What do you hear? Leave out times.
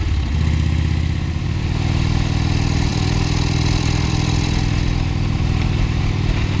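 Indian Thunder Stroke 111 V-twin on a 2015 Indian Chief Vintage running under way through Rush Racing slip-on exhausts, heard from the handlebars. The engine note rises and falls with the throttle several times, with short drops in pitch and level as the rider rolls off.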